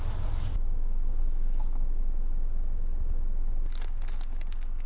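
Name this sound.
plastic wrapper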